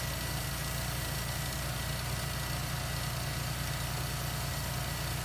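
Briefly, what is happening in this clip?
Diesel engine of a container-delivery truck running steadily with a low rhythmic rumble and a steady whine.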